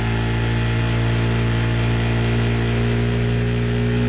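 Mercury outboard motor running at a steady speed with the boat under way, water rushing and splashing along the hull.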